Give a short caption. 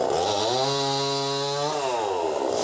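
Petrol chainsaw cutting tree limbs, running at high revs under load.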